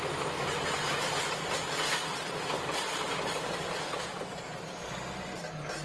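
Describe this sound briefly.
Shantui SD22F crawler bulldozer working: its diesel engine running steadily under load, with the steel tracks clanking and rattling as it moves.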